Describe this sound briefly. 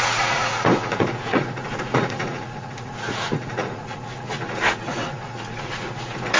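Circular saw cutting through wood: a loud, continuous rush of cutting with a blade tone that wavers in pitch.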